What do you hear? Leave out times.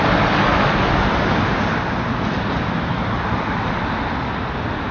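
Road traffic at a roundabout: cars and heavy articulated lorries driving past one after another, the diesel engine rumble and tyre noise swelling and fading as each goes by.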